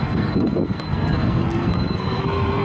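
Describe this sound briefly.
Lexus IS300's inline-six engine working hard through an autocross cone course.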